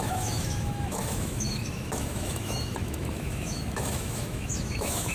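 Garden hoe chopping into weedy soil, one sharp strike about every second.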